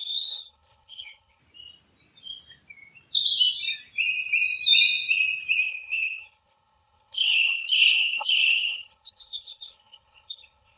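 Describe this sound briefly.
Birds chirping and singing in short, high warbling phrases, several calls overlapping, with brief pauses between the spells.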